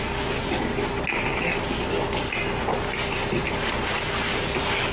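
Close-miked chewing of a mouthful of pork belly wrapped in lettuce (ssam): faint wet crunches and mouth clicks scattered through, the sharpest about a second in and again about two and a half seconds in.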